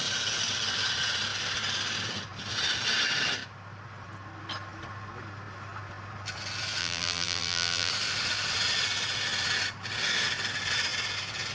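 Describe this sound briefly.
Wood lathe spinning a wooden blank while a hand-held turning tool cuts it, giving a continuous rasping scrape of shavings over a steady low hum.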